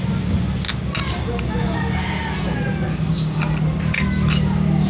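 Light metallic clicks and taps from a bolt and rocker-arm pin being worked out of a motorcycle cylinder head. There are about six sharp clicks, the loudest a little past the middle.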